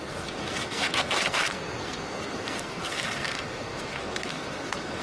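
Hands handling something dry and rustly: a quick run of rustling, scraping strokes about a half to one and a half seconds in, a softer run a little later, and one sharp click near the end, over a steady background hiss.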